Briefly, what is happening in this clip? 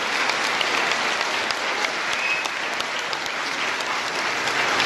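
Congregation applauding.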